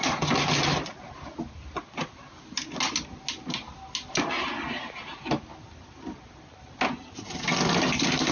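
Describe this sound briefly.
Black-capped lory bathing in its water bowl.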